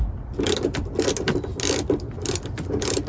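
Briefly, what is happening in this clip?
Hand ratchet with a socket tightening a seat-belt receptacle bolt: the pawl clicks in short runs as the handle is swung back and forth.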